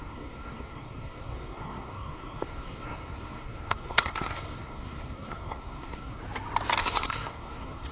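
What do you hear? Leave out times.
Eneloop AA batteries being handled and pushed into a Godox TT520 II flash's battery compartment.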